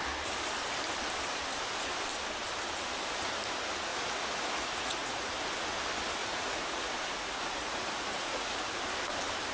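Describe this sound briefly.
Steady rain falling on a tent shelter.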